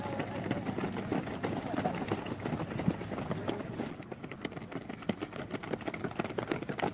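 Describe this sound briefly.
Footfalls of a pack of runners on a dirt track: many quick, overlapping steps, with people's voices talking and calling behind them.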